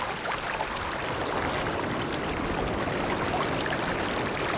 Zhiben 知本濕地, Taitung City - Sound of the waves
Sound of the waves, The sound of water, Zoom H6 M/S
Taitung County, Taiwan, 17 January 2014